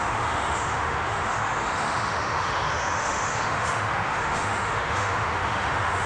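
Woodland ambience: a steady hiss of outdoor background noise with faint, scattered high bird chirps.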